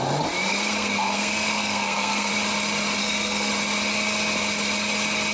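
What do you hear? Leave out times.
Electric countertop blender motor blending a smoothie.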